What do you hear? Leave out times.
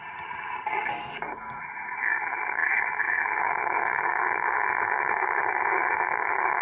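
Shortwave receiver static and hiss from an RTL-SDR dongle being tuned across the 40-metre band.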